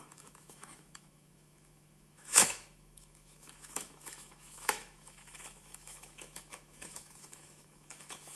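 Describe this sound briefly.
Small cardboard product box being opened and its inner card tray pulled out by hand: scattered clicks and rustles of cardboard and paper.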